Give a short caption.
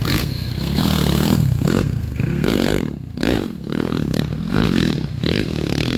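Off-road race vehicle engines revving hard and running at speed on a dirt course.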